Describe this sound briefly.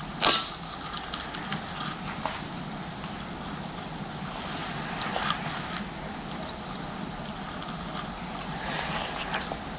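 Steady high-pitched drone of insects singing along the riverbank.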